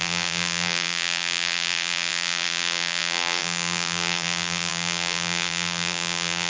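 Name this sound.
angle grinder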